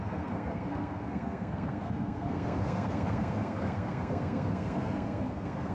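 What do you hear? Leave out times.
LRT Line 1 light-rail train running along its elevated track, heard from inside the car: a steady, loud rolling rumble of wheels on rails.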